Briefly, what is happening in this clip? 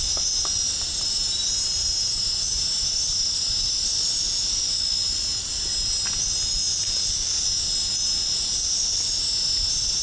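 Night chorus of crickets and other insects: a steady, high-pitched trilling with a fine pulsing pattern woven through it.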